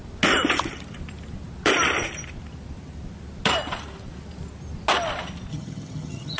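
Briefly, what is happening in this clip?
Repeated hammer blows smashing an old tube television set, with glass and casing breaking and clinking.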